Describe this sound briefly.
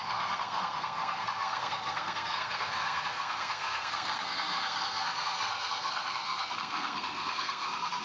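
Model train running along the layout track: a steady whir of the motor and wheels rolling on the rails as the model steam locomotive and its coaches pass.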